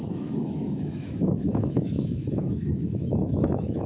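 Strong gusty wind in a thunderstorm, heard as a continuous low rumble that swells and dips with the gusts.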